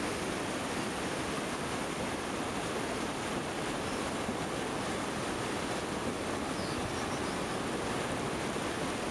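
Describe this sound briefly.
Monsoon-swollen river in flood, its fast brown water rushing and churning over rocks in a steady, loud roar without a break.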